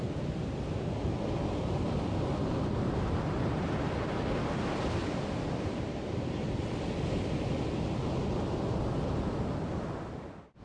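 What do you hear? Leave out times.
Sea surf washing onto a small sandy beach, a continuous rush that swells and eases several times, with wind buffeting the microphone.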